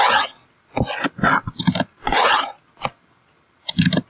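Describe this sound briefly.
A finger drawing on a touch surface: irregular short scratchy strokes.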